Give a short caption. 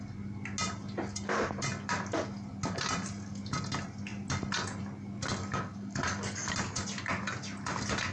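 Popcorn kernels popping in hot oil inside a covered stainless steel pot with a glass lid.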